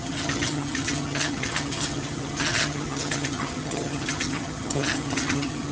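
Hand pepper mill being twisted, giving a run of short, irregular crunching crackles, over a cube of Miyazaki wagyu beef sizzling on a teppanyaki griddle. A steady low hum runs underneath.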